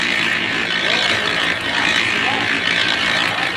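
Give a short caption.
Cement mixer running steadily, a motor hum under the gritty rush of concrete mix tumbling in the turning drum.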